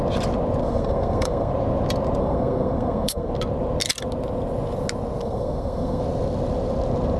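Aluminium drink can's pull tab being cracked open, a few short sharp clicks with the strongest about halfway through, over a steady hum inside a vehicle cabin.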